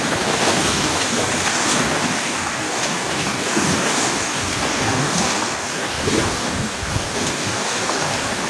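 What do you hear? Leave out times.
Small sea waves washing and lapping against rocks along the shore, with wind gusting on the microphone.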